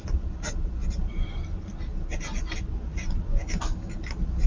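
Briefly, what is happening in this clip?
Pencil writing on paper: short, irregular scratchy strokes as an equation is written out.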